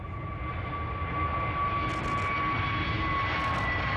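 Airbus A321neo jet engines running at high power as the airliner rolls along the runway: a rushing noise with a high whine that drifts slightly lower in pitch. It grows louder over the first second or so, then holds steady.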